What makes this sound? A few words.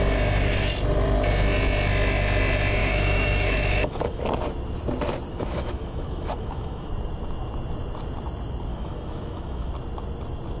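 bench grinder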